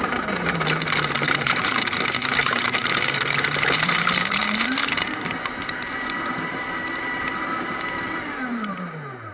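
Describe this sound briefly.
Shredder motor running with a steady hum.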